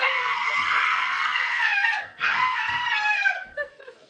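A person screaming twice: two long, high-pitched screams, the first about two seconds, the second a little shorter, each falling in pitch as it ends.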